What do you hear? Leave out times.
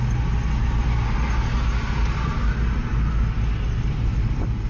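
Steady engine and road rumble inside a moving car's cabin.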